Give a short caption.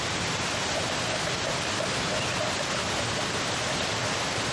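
A steady rushing hiss throughout.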